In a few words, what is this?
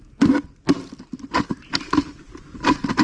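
clay pot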